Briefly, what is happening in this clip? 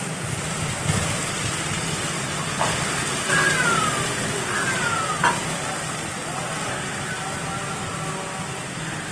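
Masala and browned onion sizzling steadily as they fry in oil in a steel kadai over a wood fire, with a few sharp clicks.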